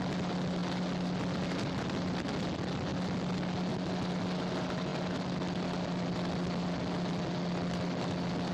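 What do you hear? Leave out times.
Gyrocopter engine and propeller running steadily in flight, loud and even in pitch, with wind rushing over the microphone.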